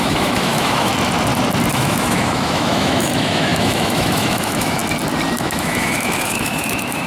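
Steady rush of sea surf breaking on a boulder shore, with faint high ticks and a thin high whistle near the end.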